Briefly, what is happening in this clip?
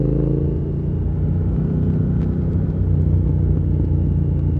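Triumph Thruxton R 1200's parallel-twin engine running under way, heard from the rider's seat.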